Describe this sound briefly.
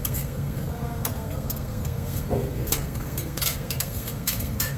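Metal spatulas clanking and scraping on a steel hibachi griddle as fried rice is stirred and tossed, with many sharp, irregular clacks over a steady sizzle of food frying on the hot plate.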